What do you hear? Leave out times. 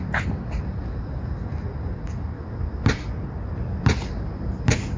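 Basketball bouncing on an outdoor court and striking the backboard and rim on free-throw bank shots.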